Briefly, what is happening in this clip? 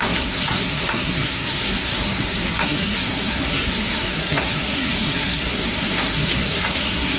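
Prawns shallow-frying in coconut oil make a steady sizzle with scattered sharp pops and clicks. A slotted spatula turns them over, tapping and scraping in the pan.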